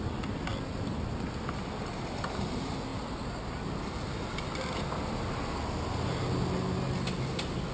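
City street traffic: a steady wash of engine and road noise, with one vehicle's low engine hum growing louder near the end.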